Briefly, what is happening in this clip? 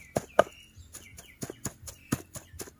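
A large knife chopping cooked pork on a round wooden chopping block.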